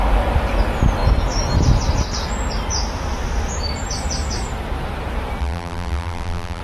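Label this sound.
birds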